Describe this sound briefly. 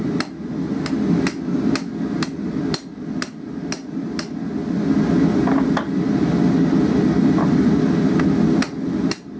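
Blacksmith's hand hammer striking red-hot 12 mm square steel on an anvil while shaping a forged hook.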